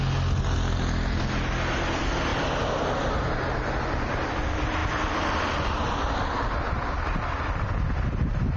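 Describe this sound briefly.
A motor vehicle passing along the road.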